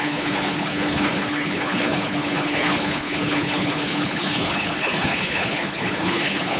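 Automatic wood resaw machine running and sawing boards as they feed through on its conveyors: a steady motor hum under a continuous broad hiss of the blade and belts.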